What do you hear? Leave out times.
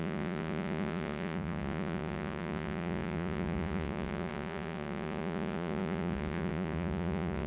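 FPV drone's electric motors and propellers whining steadily at close range, as picked up by the onboard camera.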